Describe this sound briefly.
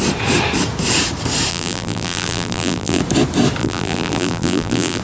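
Pencil drawing on paper.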